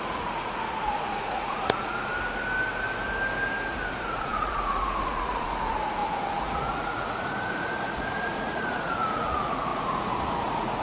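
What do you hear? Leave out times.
A siren wailing: a single tone that slides slowly down.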